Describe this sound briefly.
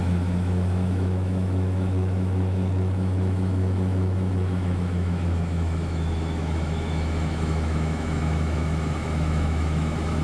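Seaplane propeller engine droning steadily, heard from inside the cabin.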